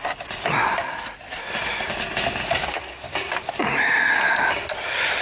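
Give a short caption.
Brush scrubbing the oily sheet-metal base pan of an air-conditioner condensing unit around the compressor and copper lines.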